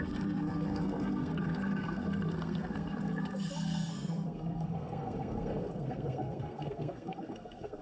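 Muffled underwater noise picked up by an action camera in its housing, with bubbling and a brief hiss about three and a half seconds in from scuba divers' regulators. It fades a little toward the end.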